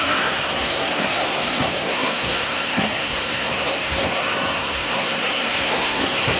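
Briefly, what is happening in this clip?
Ground fountain firework (anar) spraying sparks with a steady, loud hiss.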